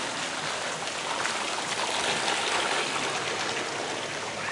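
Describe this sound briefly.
Splash-pad water features running: a bubbling geyser jet in a shallow pool and small jets spattering onto wet pavement.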